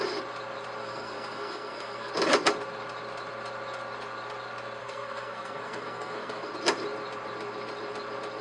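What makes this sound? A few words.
metal lathe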